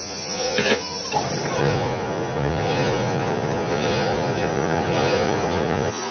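A sharp metallic clank as the chuck key works a four-jaw lathe chuck, then steady mechanical running noise from machine-shop equipment that changes abruptly near the end.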